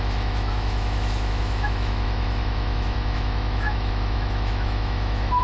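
Steady low electrical mains hum with a buzzy stack of overtones, unchanging throughout; a brief faint tone sounds near the end.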